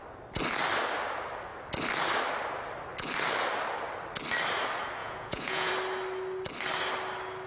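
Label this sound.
gunshot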